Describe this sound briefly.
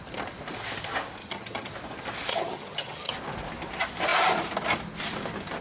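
Plastic dashboard trim panel being pried and tugged against its clips: rustling, scraping and small clicks.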